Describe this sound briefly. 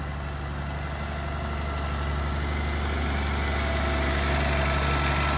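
Galion 118B motor grader's diesel engine running under load while grading dirt.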